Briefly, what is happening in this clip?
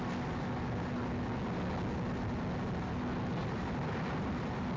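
Interior of a 103 series electric train running between stations: steady, loud rolling and traction noise with a steady low hum.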